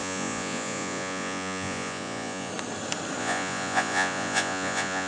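Coleman 533 pressurised liquid-fuel stove burning under a saucepan of water, its burner giving a steady hiss. A handful of sharp clicks sound from about halfway through, the loudest near the end.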